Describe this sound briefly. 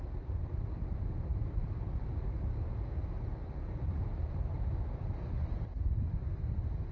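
Ocean surf washing in on a beach, heard as a steady low rush under wind buffeting the microphone.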